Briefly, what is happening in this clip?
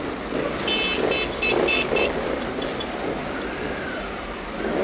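A procession of motorcycles riding slowly past, engines running with some revving, and horns tooted in rapid short blasts.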